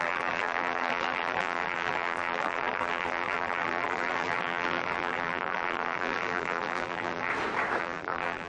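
Audience applauding: dense, steady clapping that thins out and dies away in the last two seconds.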